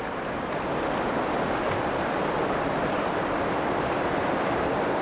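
Fast-flowing river rushing through rapids: a steady rush of water.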